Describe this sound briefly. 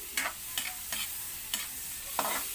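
Minced garlic sizzling in melted butter in a metal wok, just added.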